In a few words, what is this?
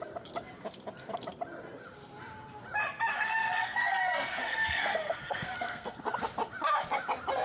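rooster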